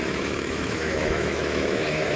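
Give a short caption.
Motorcycle engines racing around the wooden wall of a well-of-death pit, loud and continuous, the pitch rising and falling over and over as the bikes circle.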